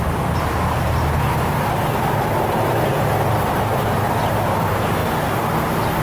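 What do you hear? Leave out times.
Steady rural outdoor ambience: an even hiss with a low hum that fades in and out, and a few faint high chirps.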